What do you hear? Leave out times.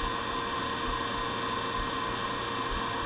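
Holzher Pro-Master 7125 five-axis CNC machining centre running.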